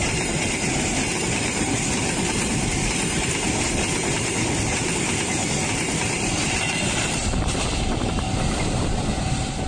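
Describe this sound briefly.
Freight train of container flatcars rolling past close by, a steady loud rumble of wheels on the rails.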